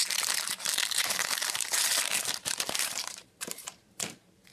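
Trading-card pack wrapper crinkling as it is torn open and pulled off, then a couple of short clicks near the end as the stack of cards is handled.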